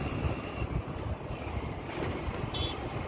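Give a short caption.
A moving vehicle's engine and wind on the microphone.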